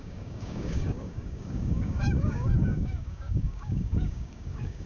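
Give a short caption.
A flock of geese honking repeatedly in the background, many short overlapping calls, over a steady low rumble.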